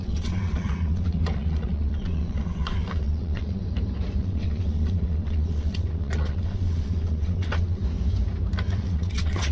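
Utility knife scoring the flange of a vinyl siding corner post, making irregular sharp clicks and ticks as the blade cuts and the vinyl flexes. A steady low rumble runs underneath.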